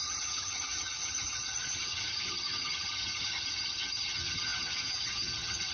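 Automatic tripod game feeder running its spinner and broadcasting feed: a loud, steady whirring hiss that switches on suddenly and dies away at the end.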